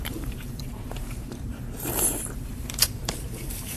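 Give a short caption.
Close-up chewing of a mouthful of chicken noodle soup, with wet mouth sounds and a few sharp clicks.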